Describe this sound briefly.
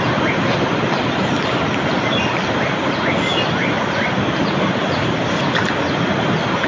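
Steady, high-pitched chirring of insects over an even background hiss, with a couple of faint clicks.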